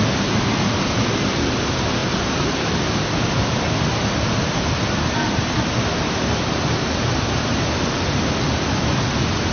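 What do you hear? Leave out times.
Dry Falls waterfall rushing steadily, heard up close from behind its falling curtain of water.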